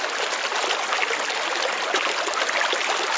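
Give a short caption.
Steady rush of running water, even throughout with fine crackling in it.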